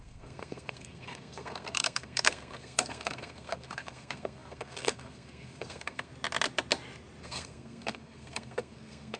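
Plastic clicks, ticks and small snaps as a trim tool pries a tab and the handle surround cover off a 2006 Chevy Silverado's interior door panel, coming in an irregular run of sharp clicks.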